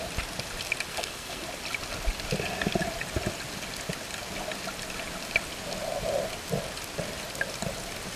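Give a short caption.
Underwater sound through a GoPro's waterproof housing.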